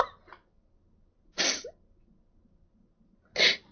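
A woman's laughter trails off, then two short, sharp breaths come about two seconds apart as she catches her breath after laughing hard.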